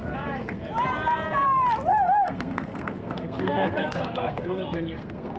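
Spectators yelling as the batter runs, with one long high-pitched shout about half a second in and a shorter wavering one just after, then scattered calls.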